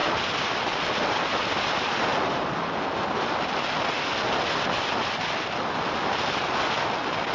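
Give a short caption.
Strong wind buffeting a Garmin Virb XE action camera's microphone while kitesurfing at about 40 km/h, mixed with the board skimming over choppy water.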